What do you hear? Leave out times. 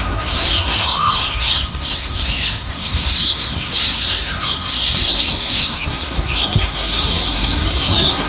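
A chorus of birds chirping without a break in the tree canopy.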